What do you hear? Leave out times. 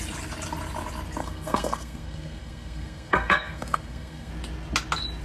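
Water poured from a small glass bowl into a humidifier's tank.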